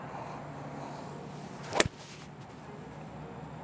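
A Titleist TSR 3-wood striking a golf ball off a hitting mat about two seconds in: a brief swish of the downswing rising into one sharp crack of impact. The strike was a little fat, caught slightly behind the ball.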